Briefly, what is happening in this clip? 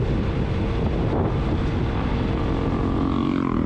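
A vehicle driving along a road: steady engine and tyre noise with wind on the microphone, the engine pitch rising and falling a few times.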